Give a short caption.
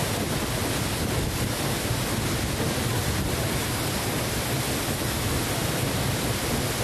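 Steady rush of falling water from Tiger Falls, an even noise without break.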